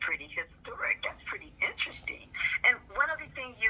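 A man's voice talking over a telephone line played through a speaker, with the thin, narrow sound of a phone call.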